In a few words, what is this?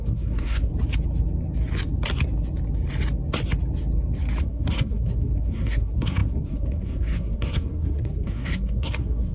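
trading cards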